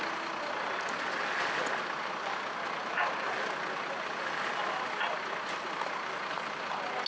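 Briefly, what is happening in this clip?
Fire engine running at a standstill, a steady hum and hiss, with scattered sharp clicks and knocks of handled equipment.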